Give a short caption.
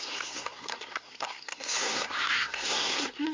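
Close-up eating of roast goose: wet smacking and chewing clicks, with loud hissing slurps.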